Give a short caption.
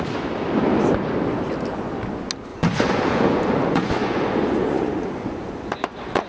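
Fireworks display: many sharp bangs of bursting shells at irregular intervals, some in quick clusters, over a steady background din.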